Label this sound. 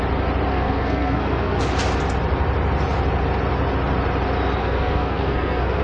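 background noise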